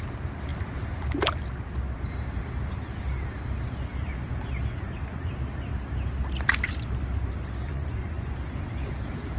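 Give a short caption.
Scattered small water drips and light splashes at the surface.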